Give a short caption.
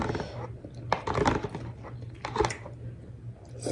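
Close-up eating sounds: chewing and slurping the last of a bowl of instant noodles, with a fork picking in the instant-noodle bowl, in irregular short bursts.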